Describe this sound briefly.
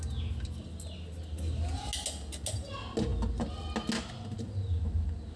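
Spring-loaded desoldering pump (solder sucker) snapping as it is fired against a circuit board to suck molten solder off a charging socket's joints.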